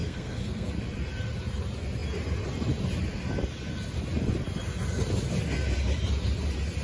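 Freight train tank cars rolling past close by: a steady low rumble of steel wheels on the rails, with a clatter over the rail joints.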